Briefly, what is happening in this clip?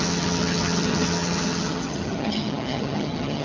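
The Cummins diesel engine of GE 80-ton switcher locomotive #113 runs with a loud, steady drone; the locomotive is working on only one of its two engines, the other having failed.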